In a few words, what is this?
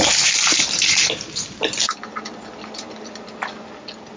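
exhale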